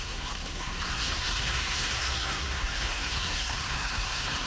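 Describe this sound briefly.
Leftover meat pieces frying in oil in a wok over a portable gas burner.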